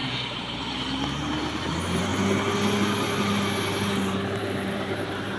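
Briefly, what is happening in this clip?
Caterpillar D6R XL bulldozer's diesel engine running steadily under work.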